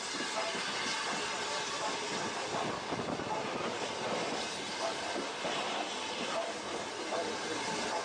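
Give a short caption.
Steam train pulling away slowly, heard from on board: a steady hiss of steam with the clatter of the wheels on the track.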